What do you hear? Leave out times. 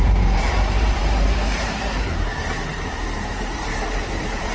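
Wind buffeting the phone's microphone.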